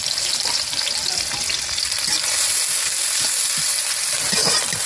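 Chopped onion and chillies sizzling in hot oil in a wok, with a spatula stirring and scraping against the pan in a few short strokes, more of them near the end.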